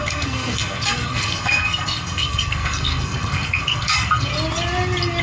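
Metal spatula and ladle clinking and scraping against a large flat iron griddle as chicken pakoda pieces fry in oil, in irregular sharp clicks over a steady hum.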